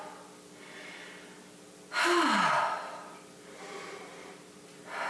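A woman breathing deeply while holding a seated forward-fold stretch: a sighing exhale about two seconds in that drops in pitch, and a softer breath near the end.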